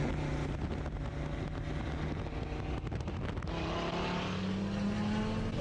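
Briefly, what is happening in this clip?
Ford Mustang GT's 5.0 V8 running at moderate throttle, heard from inside the cabin over steady road noise.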